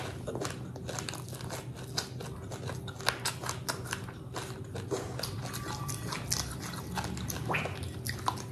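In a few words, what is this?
chewing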